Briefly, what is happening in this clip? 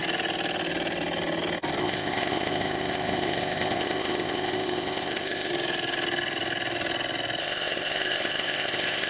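Small Stirling engine running steadily at speed on an oxyhydrogen (HHO) flame while it turns a tiny DC motor as a generator, with a continuous mechanical running sound and hiss.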